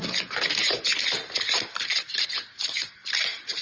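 Tarot cards being shuffled and handled by hand: a quick, irregular run of faint paper flicks and rustles.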